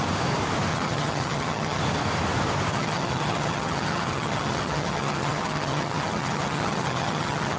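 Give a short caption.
Evening insects, crickets and the like, keeping up a steady high-pitched drone with faint repeated chirps, over a constant broad hiss of distant traffic.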